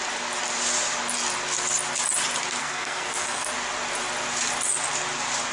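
Dry hydrangea petals and leaves being spread and pressed by hand onto paper: light rustling with scattered small crackles, most of them in the middle and again near the end, over a faint steady hum.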